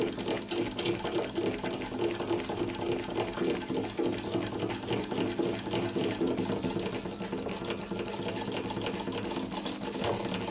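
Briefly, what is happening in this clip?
Small motorised fuel transfer pump running steadily with a fast, even buzz, pumping the gasoline out of a portable generator's tank into a bottle.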